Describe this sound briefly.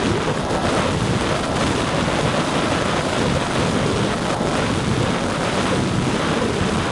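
In-flight noise from an FPV RC plane picked up by its onboard camera: a steady rush of wind over the microphone mixed with the drone of a brushless outrunner motor turning an 8-inch propeller.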